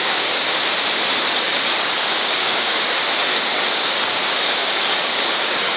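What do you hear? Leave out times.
Steady rushing of a mountain waterfall and stream cascading over rocks and boulders.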